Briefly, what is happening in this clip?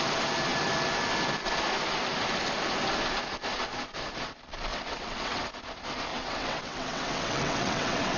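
Case IH 5130 Axial-Flow combine harvesting corn close by: a loud, steady rush of engine and threshing machinery with a faint steady whine, and wind buffeting the microphone.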